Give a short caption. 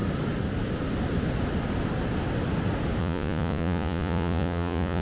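The River Tees running high and fast over rapids: a steady rush of churning water.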